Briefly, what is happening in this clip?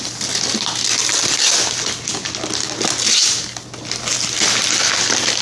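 Gift wrapping paper being torn and crumpled by hand, in irregular rustling, ripping bursts.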